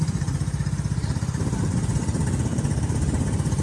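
Motorboat engine running steadily at cruising speed, a low, rapid, even chugging.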